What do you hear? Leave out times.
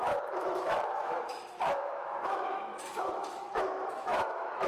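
Dogs barking and yipping in play, a loud, unbroken din with many sharp barks.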